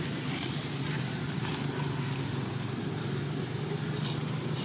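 A motor running steadily with a low, even drone, with a few faint ticks scattered over it.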